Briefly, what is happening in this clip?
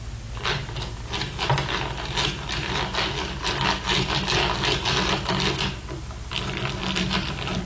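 Scattered small clicks and scrapes of a slim hand tool worked in a brass trigger guard's screw hole.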